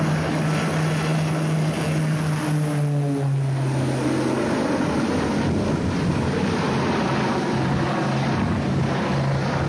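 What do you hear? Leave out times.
Aircraft engine drone, a steady low hum with two held tones under a noisy rush, from a plane flying low overhead.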